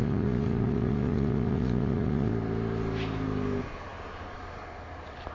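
Kawasaki ZX-25R's inline-four engine idling steadily, then switched off about three and a half seconds in, leaving a lower background rumble. It is shut down to let the hot engine rest.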